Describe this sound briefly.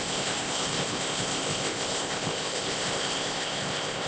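Toy slinky shaken rapidly from side to side along a tabletop, its coils rattling and scraping on the table in a steady dense clatter as it swings in a third-harmonic standing wave.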